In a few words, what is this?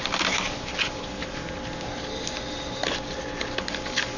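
trading cards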